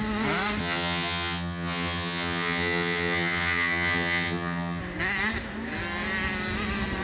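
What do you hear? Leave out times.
65cc two-stroke youth motocross bikes revving up and down as they ride a dirt track.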